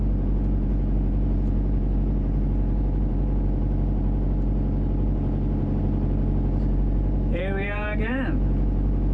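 Diesel excavator engine idling close by, running steadily at an even pitch with no revving.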